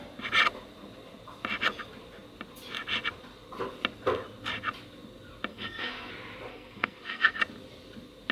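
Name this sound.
knife cutting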